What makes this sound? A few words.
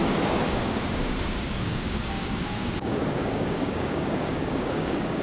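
floodwater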